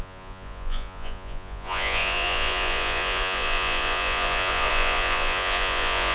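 Electric hand mixer switched on about one and a half seconds in, spinning up quickly to a steady whir as its beaters whip eggs, with a few light clicks just before it starts.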